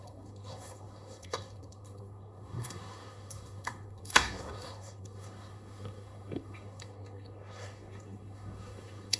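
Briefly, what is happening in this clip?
Two metal forks working through baked chicken pieces and potatoes in a foil tray: soft squishing and scraping with a few sharp clicks of metal on foil or fork on fork.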